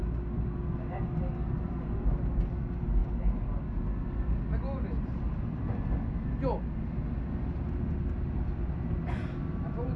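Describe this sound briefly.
H6 subway train moving out of a station and into the tunnel.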